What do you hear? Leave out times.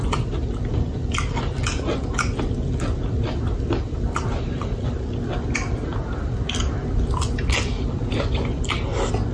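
A person eating fried chicken wings and loaded nachos: steady chewing and biting with many sharp crunches and clicks.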